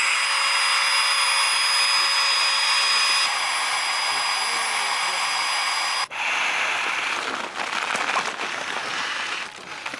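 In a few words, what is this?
air pump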